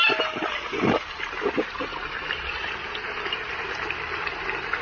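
Water pouring steadily out of the opened drain outlet of a backyard fish tank as the tank is drained, with a few short knocks in the first two seconds.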